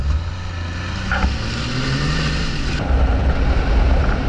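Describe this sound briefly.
Snowmobile engine running under way, heard from on board the sled.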